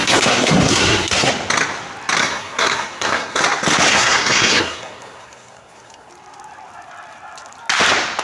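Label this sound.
vehicle fire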